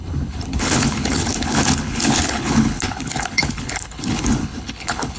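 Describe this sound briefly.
Hands crushing and crumbling a pile of dry, brittle soap flakes, giving crisp crackling and crunching.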